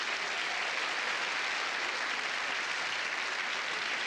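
Theatre audience applauding steadily after a comedian's punchline.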